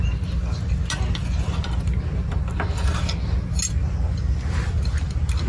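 Scattered sharp metal clicks and taps from a wrench and tongs gripping and turning the nuts that hold the blades on a chaff cutter's flywheel, about one a second with the sharpest near the middle, over a steady low hum.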